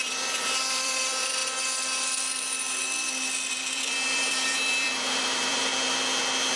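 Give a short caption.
An X-Carve CNC router spinning a 1/8-inch straight flute bit and cutting out circles in a wooden blank.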